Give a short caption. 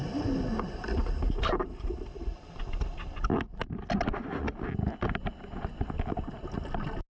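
Underwater sound of scuba divers' regulator exhaust bubbles, a dense gurgling rush.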